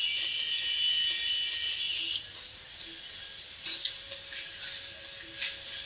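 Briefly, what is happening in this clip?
A small high-speed motor whines.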